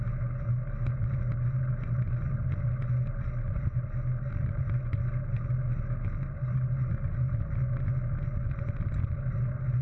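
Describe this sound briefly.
Steady rumble of wind and tyre noise as a mountain bike rolls along a gravel dirt track, muffled through a GoPro HERO3's waterproof housing.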